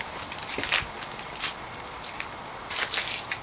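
Light footsteps: a handful of soft, scattered clicks and crackles, with a small cluster about two and a half seconds in.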